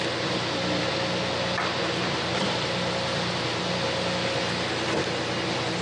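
Steady mechanical hum and hiss of a fire engine running at the scene, with a low drone pulsing on and off several times a second. Three sharp cracks cut through it, about one and a half, two and a half and four and a half seconds in.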